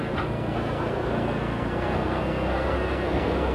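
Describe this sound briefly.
Motorcycle engine running as the bike is ridden over a rough dirt track, its pitch rising and falling with the throttle.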